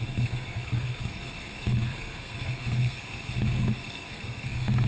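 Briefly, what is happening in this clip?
Lady Knox geyser erupting: its water column rushing and splashing from the cone, with a low rumble that swells and falls in uneven surges.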